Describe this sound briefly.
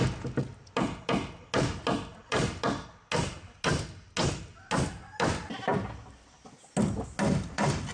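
Hammer driving nails into rough wooden fence planks.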